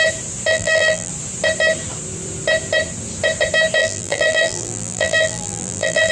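MD 4030 metal detector beeping as a gold ring is swept past its search coil: short pitched beeps in pairs and small clusters, repeating with each pass. This is its response to gold, which the owner describes as soft and not shrill.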